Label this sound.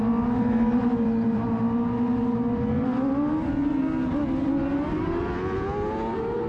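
race car engine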